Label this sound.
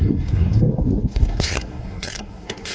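ratchet wrench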